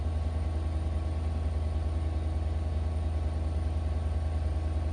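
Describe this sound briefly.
Diesel freight locomotive engines running steadily with a deep, even rumble and a faint regular pulsing.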